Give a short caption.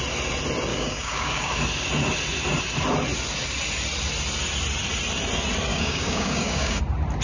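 Self-service jet wash lance on power rinse, blasting high-pressure water onto a car's wheels and bodywork.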